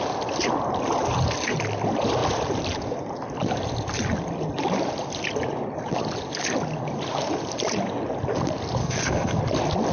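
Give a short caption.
Kayak paddle dipping into calm water.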